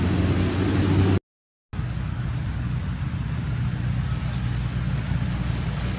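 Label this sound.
background noise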